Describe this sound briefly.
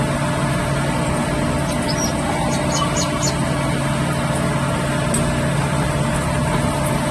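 Steady low background hum.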